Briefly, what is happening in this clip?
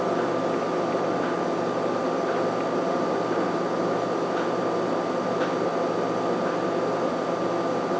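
Steady low background hum of the room.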